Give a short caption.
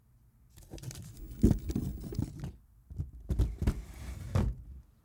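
Rustling and crinkling handling noise close to the microphone.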